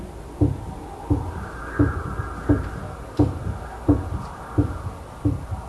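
Dance score: a steady low thudding beat, about three beats every two seconds, with a soft higher wash that comes in about a second in and fades again.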